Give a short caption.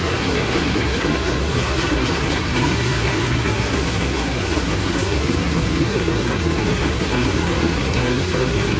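Freight cars of a mixed manifest train rolling past close by: a steady, loud rumble and clatter of steel wheels on the rails.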